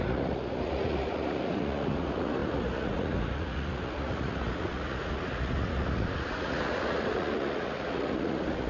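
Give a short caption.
Ocean surf breaking and washing over a rock ledge in a steady rush, with wind buffeting the microphone.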